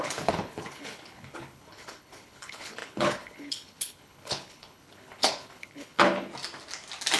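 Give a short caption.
Plastic air-cushion packing wrap crinkling and a small cardboard box being handled and opened, an irregular run of rustles and sharp crackles.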